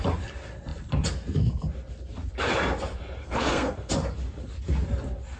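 French Bulldog snorting and panting in short noisy bursts while greeting a person, the two loudest about two and a half and three and a half seconds in, with a few short clicks and scuffles between them.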